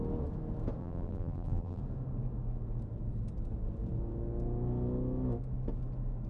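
Ford Focus RS Mk3's turbocharged 2.3-litre four-cylinder with a Scorpion cat-back exhaust, heard from inside the cabin accelerating through the gears. The revs drop for a gear change just after the start, then climb again for about two seconds and cut off at a shift near the end, followed by a few sharp cracks.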